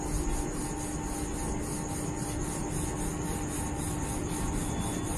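Colour pencil shading on cartridge paper: a faint, rhythmic scratching of light back-and-forth strokes, about four a second.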